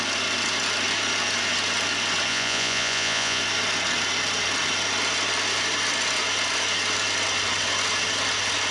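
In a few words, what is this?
milling machine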